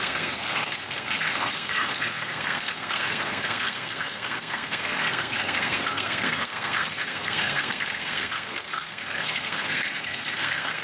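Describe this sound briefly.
Vietnamese spring rolls shallow-frying in hot oil in a frying pan: a steady sizzle full of fine crackling that goes on throughout.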